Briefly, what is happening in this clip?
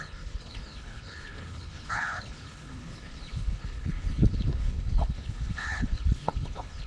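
Chickens clucking.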